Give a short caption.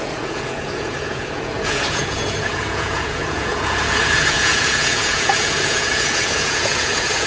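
Steady low rumble of an engine idling in the background.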